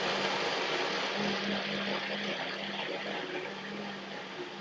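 Personal-size blender motor running steadily with a constant low hum, blending a thick cannellini-bean dressing. It cuts off abruptly right at the end.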